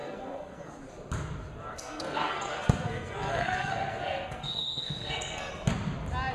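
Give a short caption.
A volleyball rally in a gym.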